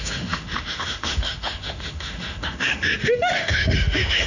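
People laughing, loud and hearty from a little past halfway through.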